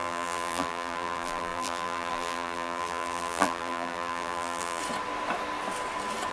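Scrap-wood carving tool scraping soft clay as a footring is trimmed on an upturned pot: faint, intermittent scratching strokes with a small knock about three seconds in.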